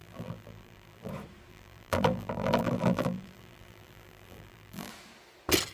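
Clunks and rattles of metal tongue-and-groove pliers being handled on a car's rear panel, in an attempt to grip and turn a rusted license plate bolt. There is a longer stretch of scraping and rattling in the middle, and two sharp clacks near the end as the pliers are set down.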